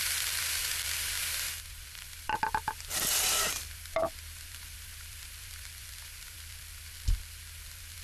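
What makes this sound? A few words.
frying food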